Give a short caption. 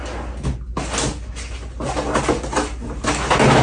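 Rummaging and handling sounds as a small cutting mat is fetched from among craft supplies: scattered rustles and knocks.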